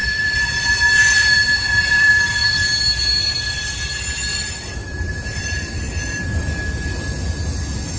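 Freight train cars rolling past, their steel wheels squealing against the rails in a steady high-pitched squeal over a low rumble. The squeal eases about four and a half seconds in.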